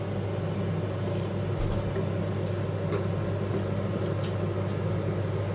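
A wooden spoon stirs risotto in a stainless steel pot, with a few faint scrapes and ticks, over a steady low electrical hum.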